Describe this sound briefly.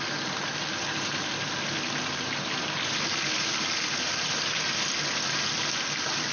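Hamour fish deep-frying in hot ghee in a wok.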